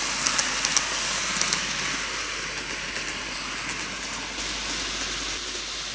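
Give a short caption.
TOMIX N-gauge Kintetsu 80000 series Hinotori model train running on its track: a steady hissing whir from the motor and wheels.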